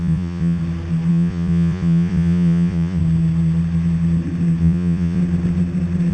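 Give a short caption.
Motors and propellers of a scratch-built tricopter humming steadily in flight, recorded from the onboard camera.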